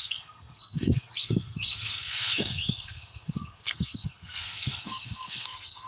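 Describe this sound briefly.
Rustling of dry rice straw being pitched with a hand fork, with a rooster crowing and small birds chirping in the background. Low, muffled thumps come and go.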